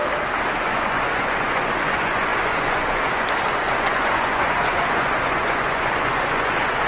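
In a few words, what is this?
applause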